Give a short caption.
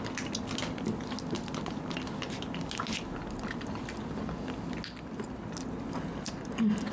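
Close-up eating sounds from several people biting into and chewing chocolate-coated ice cream bars: scattered crunches of the chocolate shell, wet smacks and lip sounds.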